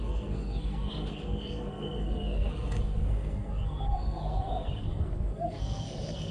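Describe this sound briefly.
Outdoor ambience: small birds chirping and calling now and then over a low steady rumble, with a few sharp clicks.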